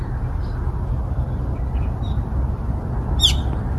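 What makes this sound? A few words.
bulbul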